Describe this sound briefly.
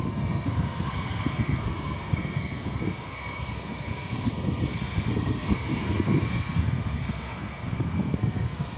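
Jet airliner engines running on the ground: a steady whine at several fixed pitches over a fluctuating low rumble.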